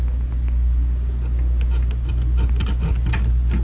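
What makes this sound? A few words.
file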